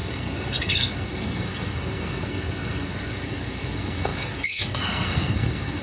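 Lovebirds in a nest box: faint high squeaks about a second in, then one short, loud, shrill squawk about two-thirds of the way through.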